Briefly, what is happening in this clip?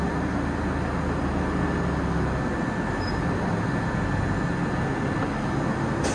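City bus heard from inside: the drivetrain runs with a steady high whine that falls away as the bus slows and climbs again as it pulls off.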